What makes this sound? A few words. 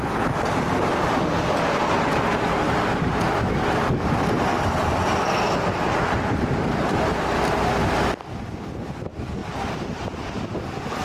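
wind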